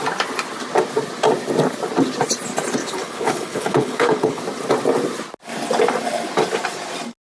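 A cloth wiping and scrubbing a stainless-steel gas stovetop to clear the cleaner off it: irregular rubbing strokes with small knocks. It breaks off briefly about five and a half seconds in and stops shortly before the end.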